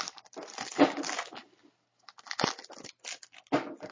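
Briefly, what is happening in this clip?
Wrapper of a basketball trading card pack crinkling and tearing as it is opened, in irregular scratchy bursts.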